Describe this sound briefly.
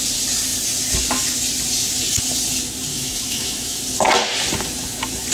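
A man smoking a joint.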